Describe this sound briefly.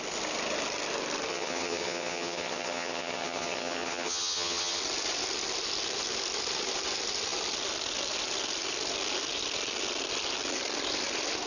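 Petrol engine of a Cub Cadet wheeled string trimmer running steadily while its line cuts through weeds and grass.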